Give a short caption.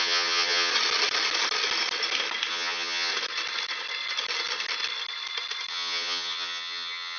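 Comandante C40 hand grinder driven by an Aikamo motor base, grinding a small dose of coffee beans.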